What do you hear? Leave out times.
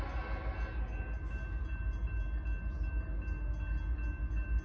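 Union Pacific SD70AH diesel locomotive's chime horn sounding the grade-crossing signal, long, long, short, long.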